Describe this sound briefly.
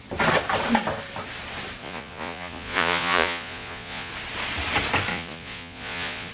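Thin plastic shopping bag rustling and crinkling in several irregular bursts as it is handled.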